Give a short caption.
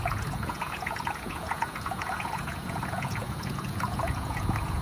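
Water trickling from a drinking fountain's pet spout into its bowl while the button is held, with a small dog lapping at the water.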